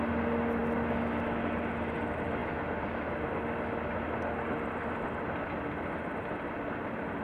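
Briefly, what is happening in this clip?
Diesel-hauled freight train rolling past, its wagons' wheels on the rails making a steady noise that slowly fades.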